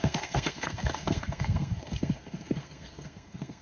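Hoofbeats of horses running off across soft, muddy ground: a quick run of thuds that fades after about two seconds as they move away.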